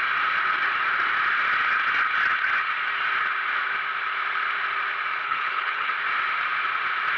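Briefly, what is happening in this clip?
Onboard sound of a Sodi RT8 rental kart's 390cc single-cylinder four-stroke engine running hard at racing speed, with rattle and wind noise on the kart-mounted camera; steady throughout, swelling slightly on the straight.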